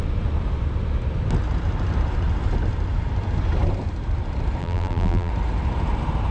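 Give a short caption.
Steady low rumble of road and engine noise inside a car's cabin while it drives at speed.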